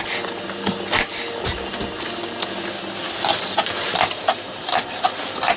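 Knife chopping on a wooden cutting board: single sharp knocks about once a second at first, then a run of more irregular knocks, over a faint steady hum.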